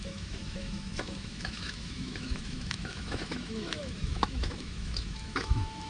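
Open wood fire crackling under goat meat roasting on a wire grill: a steady sizzling hiss dotted with scattered sharp pops and clicks.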